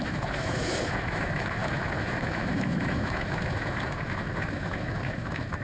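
Audience applauding: a dense, steady spread of many hand claps.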